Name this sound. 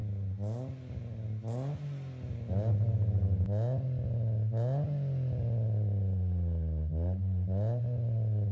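car exhaust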